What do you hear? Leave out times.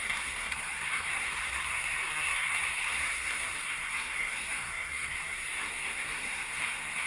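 Steady rush of wind noise on the microphone over a low rumble.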